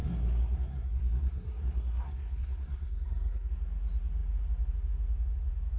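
Steady low rumble of a passenger ship's engines, heard on board as the vessel comes in to port.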